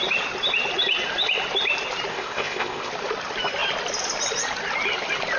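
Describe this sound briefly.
A stream running steadily.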